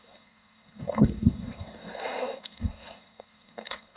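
Close-miked swallowing of a mouthful of drink: a loud gulp about a second in, a smaller second swallow, then a breath out. A soft knock and a sharp click follow near the end.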